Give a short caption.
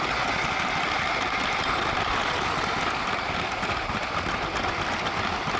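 Lego 9V toy train running on its track: the electric motor whirring and the wheels clicking and clattering.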